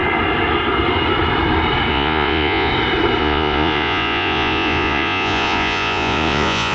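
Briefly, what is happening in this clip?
Boeing 777 on short final passing low overhead.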